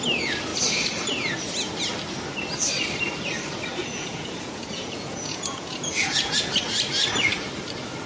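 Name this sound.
bird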